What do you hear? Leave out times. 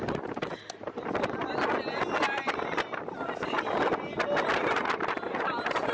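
Women's voices and laughter over the steady drone of a moving car.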